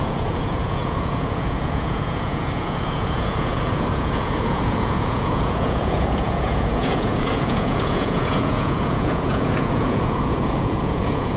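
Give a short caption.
Yamaha XJ6's 600 cc inline-four engine idling steadily while the bike stands still, with street traffic passing nearby.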